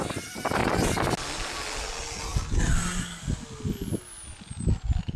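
Angle grinder with a sanding disc working the end grain of a log round, with a loud noisy burst about half a second in. In the second half the grinder winds down after being switched off, its whine falling steadily in pitch, amid irregular low knocks.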